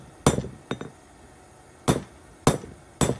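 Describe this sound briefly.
A hand hammer strikes red-hot steel from a car coil spring on a round steel anvil block set on a wooden stump. About two dozen sharp, ringing blows come in bursts of two to five, with short pauses between.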